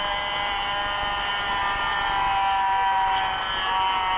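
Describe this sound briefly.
Radio-controlled model airplane's motor and propeller heard from on board the plane: a steady buzzing whine with many overtones.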